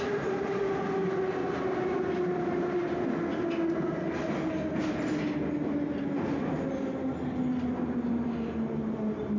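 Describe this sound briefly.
81-717 metro car running through the tunnel, heard from inside the saloon: steady wheel and running noise with some rail clatter.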